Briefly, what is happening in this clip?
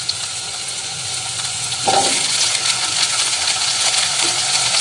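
Wet potato chunks, just taken out of soaking water, sizzling in hot oil in a non-stick kadai.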